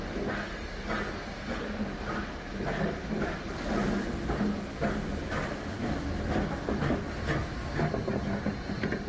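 Steam locomotive 3801, a NSW C38 class Pacific, rolling slowly past, with a regular beat of hissing steam a little under two a second over a steady low hum.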